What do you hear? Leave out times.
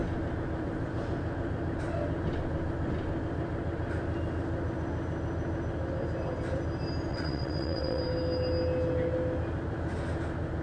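The DMF14HZA diesel engine of a KiHa 110 series railcar, heard from inside the cabin as a steady low drone with a constant hum, as the car rolls to a stop at a station.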